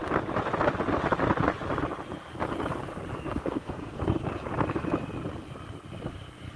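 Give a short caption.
Wind buffeting the microphone on a moving motorcycle, over the bike's engine and tyre noise.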